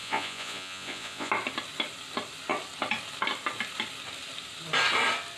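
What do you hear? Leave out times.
Onions and carrots stir-frying in hot oil in a heavy cooker pot.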